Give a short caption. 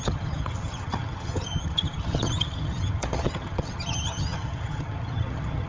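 Tennis balls struck by racket strings and bouncing on a hard court: a string of sharp pops during a rally.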